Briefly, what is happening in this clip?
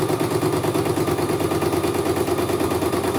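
CNY computerised embroidery machine stitching at a steady rapid pace, the needle bar chattering evenly as the hoop carriage shifts the fabric.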